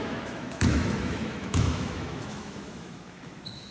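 A basketball bounced twice, about a second apart, on a wooden gym floor, each bounce echoing in the hall: a player dribbling at the free-throw line before the shot.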